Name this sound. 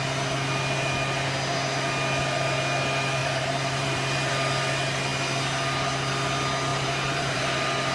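leaf blower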